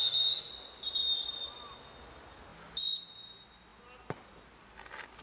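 Referee's whistle blown three times over players' shouts: a blast of about a second, a short one, then a short, loudest blast, stopping play as a player lies down after a challenge. A single sharp knock follows about four seconds in.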